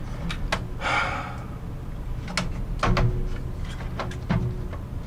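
Hands handling the plastic parts and cable connectors inside a Sony EV-S9000E video recorder: scattered light clicks and taps, one every second or so, with a short soft hiss about a second in.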